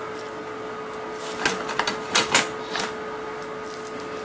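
Metal link bracelet of a replica Casio Edifice EF-550 watch clicking and clinking as the watch is turned over in the hands: a quick cluster of sharp clicks in the middle, over a faint steady hum.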